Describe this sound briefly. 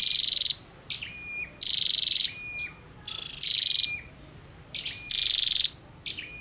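Tailorbird calling.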